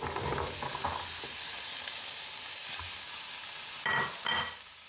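Chopped mixed vegetables and garlic sizzling in hot cooking oil in a pan. About four seconds in come two sharp ringing metal clinks on the pan, and the sizzle then dies down.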